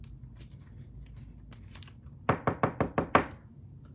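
A quick run of about seven light knocks on a tabletop, lasting about a second, starting halfway in. Faint clicks of card handling come before it.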